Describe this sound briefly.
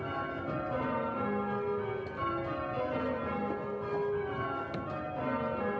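A Gillett and Johnson ring of eight church bells rung full circle in rounds: the bells strike one after another from the highest to the lowest, a falling scale that repeats over and over at an even pace.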